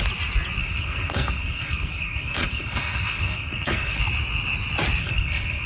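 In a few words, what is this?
hoe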